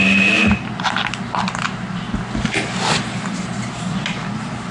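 A short, steady tone lasting under a second at the start, then scattered light clicks and crinkling handling noises.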